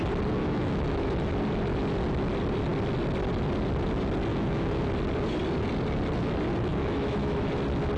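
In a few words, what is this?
drone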